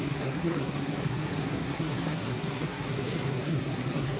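Steady low mechanical rumble with a hum, holding level throughout.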